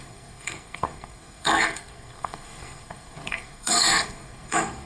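Metal spoon stirring raw chicken pieces in beaten egg in a ceramic bowl, giving a few scrapes and clinks against the bowl, the loudest about four seconds in.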